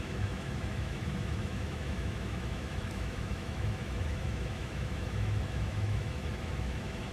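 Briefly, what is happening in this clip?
Freight train of tank cars rolling through a road grade crossing: a steady low rumble, heard from inside a car waiting at the crossing.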